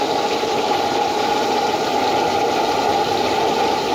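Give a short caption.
Homemade blowerless used-oil and water drip stove burning hard: a steady roar from the flame in the firebox.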